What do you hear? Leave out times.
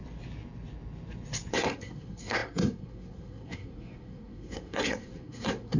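A deck of tarot cards being shuffled by hand: faint flicking with sharp card snaps coming in three clusters, with quieter handling between.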